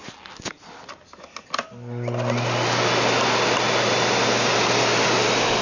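Miele S6 canister vacuum cleaner switched on about one and a half seconds in, its motor spinning up over about a second into a steady hum with a rush of air. A few light handling knocks come before it starts.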